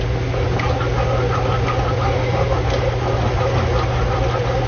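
Steady low mechanical hum from a kitchen appliance or fan, with a few faint clicks of a spoon against a metal saucepan as a thick sauce is stirred.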